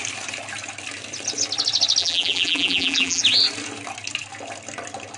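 A small bird's rapid trill of quick repeated high chirps, stepping down in pitch partway and ending in a short upward note, over faint scissors cutting through card.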